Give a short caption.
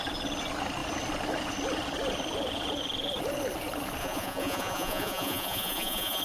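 Night insect chorus of crickets and bush crickets.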